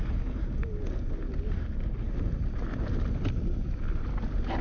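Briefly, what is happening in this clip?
Mountain bike descending a rough dirt trail at speed: tyres rolling over dirt and rocks, with the frame and chain rattling and knocking and wind buffeting the camera's microphone.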